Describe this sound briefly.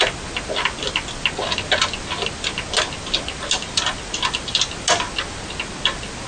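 Ratchet wrench clicking in faint, irregular runs of light clicks as a bolt is turned to collapse a threaded insert with a homemade setting tool.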